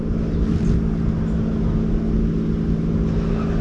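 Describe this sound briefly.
A steady, low mechanical hum made of several unchanging pitches, like an engine running.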